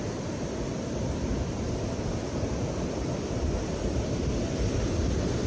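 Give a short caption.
Steady rush of water as the Berdan River pours over the Tarsus Waterfall and through rocky rapids.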